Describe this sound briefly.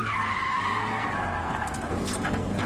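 Rally car's tyres squealing through a tight turn.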